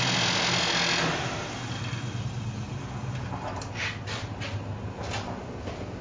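Heater blower motor running, its new fan blade pushing a strong stream of air. About a second in the loud rushing noise drops off sharply, leaving a low steady hum, with a few light clicks later on.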